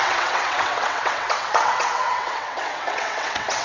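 Scattered clapping mixed with shouting voices, echoing in a large sports hall and slowly dying down.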